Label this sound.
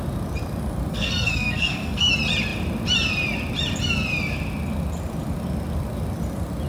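songbird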